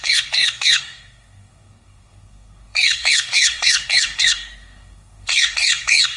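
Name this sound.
parakeet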